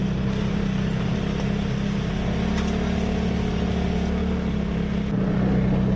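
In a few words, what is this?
vehicle engine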